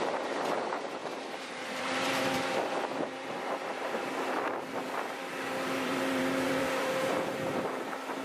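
Harsco Mark IV track tamper rolling past close by under its own diesel power. An engine hum fades in and out over the rumble and clatter of the machine, with a few sharp knocks and wind on the microphone.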